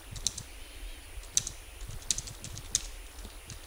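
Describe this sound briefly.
Typing on a computer keyboard: a run of irregular key clicks, some in quick pairs, with short gaps between them.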